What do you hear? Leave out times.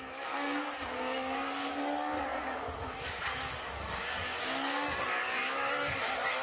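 Turbocharged World Rally cars, among them a Ford Fiesta RS WRC and a Citroën DS3 WRC, passing one after another at speed on a tarmac stage. Their engines rev up and fall back through gear changes.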